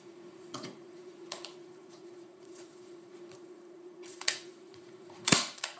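Hand staple gun firing twice, about a second apart near the end, two sharp snaps driving staples into the canvas on the wooden stretcher bar, with light handling clicks before them and a faint steady hum throughout.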